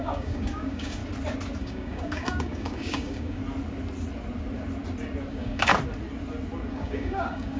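Measuring cup and sweetener being handled over a stainless-steel mixing bowl: soft scrapes and light taps over a steady low hum, with one sharp knock about five and a half seconds in.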